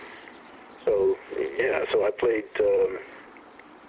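Speech only: a man talking in a recorded interview, after a pause of about a second and trailing off near the end.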